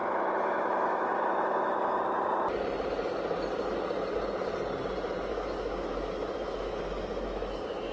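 Remote-control scale truck running, with a steady truck-engine idle sound. The sound changes abruptly about two and a half seconds in, when a deep low hum comes in.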